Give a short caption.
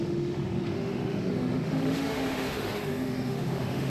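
A field of dirt-track stock cars racing at speed, several engines revving together.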